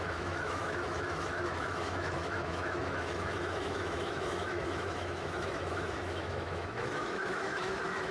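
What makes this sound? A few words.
blender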